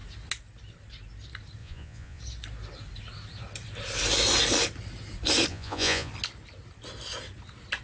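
A person slurping and eating noodles with chopsticks: a long, loud slurp about four seconds in, followed by shorter slurps and chewing.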